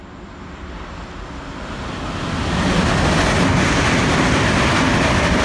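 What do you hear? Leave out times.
A train passing through the station.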